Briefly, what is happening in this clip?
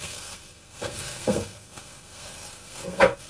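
Soft handling noise: faint rustling that comes and goes.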